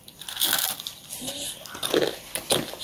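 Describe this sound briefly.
Crispy batter-fried chicken being bitten and chewed: scattered faint crunches and crackles of the fried coating.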